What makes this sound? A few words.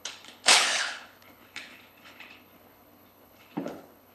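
impact wrench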